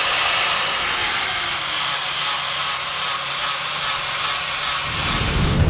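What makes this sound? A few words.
power tool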